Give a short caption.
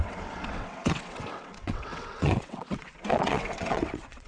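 A single-cylinder motorcycle engine running with a steady, rapid pulse.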